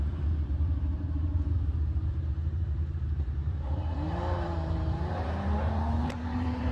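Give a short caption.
Lifted mud-bog pickup on oversized tyres driving through a water-filled mud pit, with its engine running under a steady low rumble.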